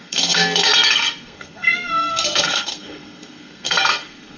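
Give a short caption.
A large knife chopping and scraping tilapia on a wooden chopping block, with scattered knocks and rasping strokes.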